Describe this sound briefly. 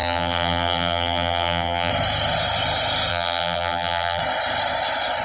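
Tractor-powered wheat thresher running steadily under load: a loud, unbroken mechanical drone of the drum and blower with a whoosh of chaff being blown out, the tractor engine humming underneath.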